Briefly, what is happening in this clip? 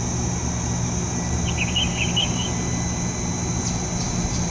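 Insects trilling in a steady high-pitched chorus over a low steady hum.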